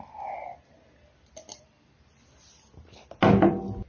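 A man drinking soda from a glass: a soft swallow early on, a couple of light clicks, then a short loud vocal sound from the drinker after the sip near the end.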